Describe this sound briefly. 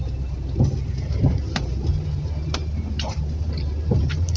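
Raindrops ticking on a car's windshield and roof over the steady low hum of the idling car.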